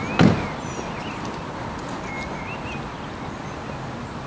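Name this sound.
car door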